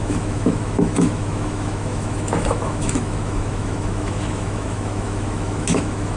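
Cables and small plastic drone accessories being handled, giving a few sharp clicks and taps: three close together about half a second in, a quick run of softer ticks around three seconds, and one more about five and a half seconds in. A steady low hum runs under them.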